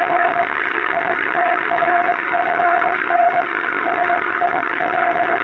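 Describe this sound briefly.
International Morse code sent by hand on a straight telegraph key: a steady mid-pitched tone keyed on and off in dots and dashes, spelling out five-letter practice code groups, over a steady radio hiss.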